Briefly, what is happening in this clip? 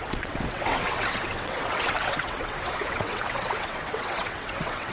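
Water splashing and lapping around a canoe as it is paddled.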